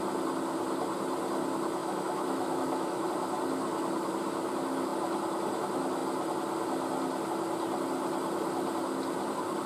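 Milling machine spindle running with a steady hum as a 3.8 mm twist drill is fed in gentle pecks into a small metal part, starting the hole without a pilot.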